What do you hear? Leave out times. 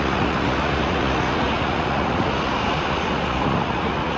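Boeing 777-300ER's GE90 turbofan engines running as the jet taxis.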